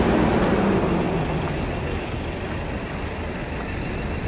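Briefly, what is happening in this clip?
Street traffic.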